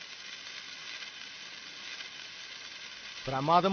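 Japanese senkō hanabi hand-held sparkler fizzing with a steady soft hiss, its glowing bead spitting sparks. A voice begins near the end.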